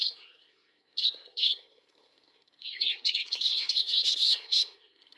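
Budgerigars chirping and chattering in a flock: a burst of chatter at the start, two short chirps around one and a half seconds in, then a longer run of busy warbling chatter from about two and a half to four and a half seconds in.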